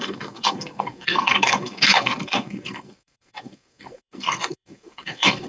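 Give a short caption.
Latex balloon being stretched and worked open by hand.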